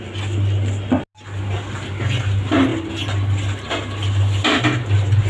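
A hand mixing thick, wet flour-and-cornflour batter in a stainless steel bowl, with sharp knocks against the bowl about two and a half seconds in and again about four and a half seconds in, over a steady low hum.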